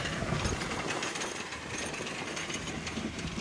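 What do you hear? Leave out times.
Snow plow's steel blade scraping and grinding along the road as the truck passes, a harsh, continuous metallic rasp over the low sound of the truck's engine.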